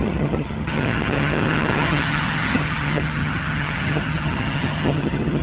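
Turboprop engines of a de Havilland Canada Dash 8 running as it moves along the runway, with a steady hiss that comes in abruptly about half a second in. Wind buffets the microphone throughout.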